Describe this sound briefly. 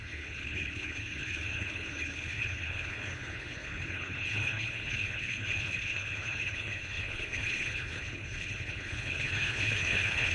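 Honda CBR125 single-cylinder motorcycle riding along a road.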